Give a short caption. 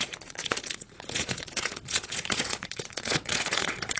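A bar of soap's wrapper being crinkled and torn open by hand: dense crackling and ripping in three long stretches.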